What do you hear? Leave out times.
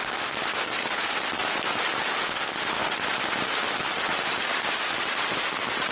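Heavy rain falling steadily on dense foliage and a wet road: a loud, even hiss with many single drop hits through it.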